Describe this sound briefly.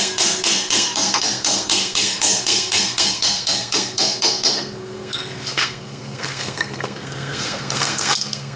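A hammer tapping a steel nail set to drive a stuck taper pin out of the shaft of an antique Singer treadle sewing machine's wooden pitman arm.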